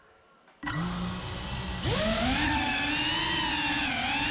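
GEPRC Cinelog 35 cinewhoop's brushless motors and propellers start suddenly a little over half a second in, spinning at idle with a low steady hum. About a second later they throttle up into a loud, high whine whose pitch wavers with the throttle as the drone lifts off the floor.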